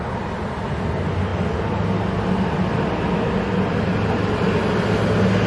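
Steady low mechanical hum over a wash of noise, growing slightly louder toward the end.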